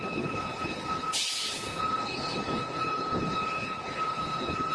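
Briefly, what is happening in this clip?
Heavy diesel engines running hard at the roadside while a fire engine pumps a long hose stream, with a steady high-pitched whine throughout.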